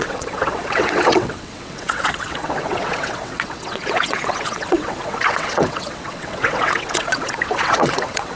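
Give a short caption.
A canoe being paddled.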